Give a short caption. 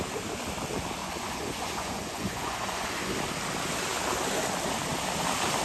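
Wind buffeting the microphone over rushing water on a moving jet ski, swelling and easing.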